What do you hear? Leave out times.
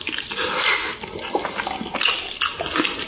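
Close-miked eating of fried chicken and battered squid: a steady run of crisp crunches, wet chewing and meat being torn apart.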